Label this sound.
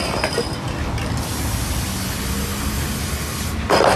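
spray can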